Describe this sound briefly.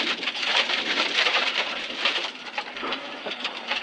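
Rally car heard from inside the cabin at speed on a gravel road: a dense hiss of tyre noise with loose gravel and stones rattling against the underbody.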